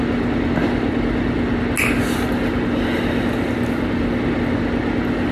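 Steady background hum with one sharp click about one and a half seconds in.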